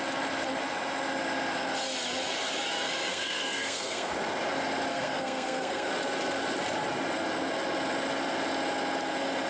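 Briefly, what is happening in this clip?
Forestry harvester working: a steady engine and hydraulic whine, broken several times by short loud rasps as the harvester head's chain saw cuts through the logs.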